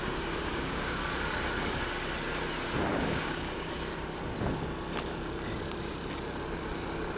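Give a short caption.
Aprilia SXR160 scooter's single-cylinder engine running steadily while being ridden through traffic, with road noise.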